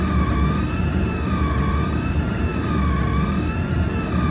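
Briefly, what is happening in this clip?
A 3D printer's stepper motors whining as the print head moves while printing.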